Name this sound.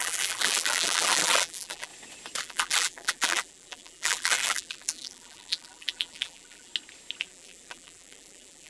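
LEGO parts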